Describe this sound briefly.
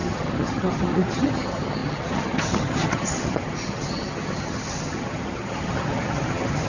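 A steady high-pitched whine over a constant hiss.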